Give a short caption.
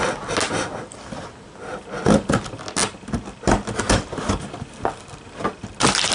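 A knife slicing along the packing tape of a cardboard box in short scraping strokes and clicks.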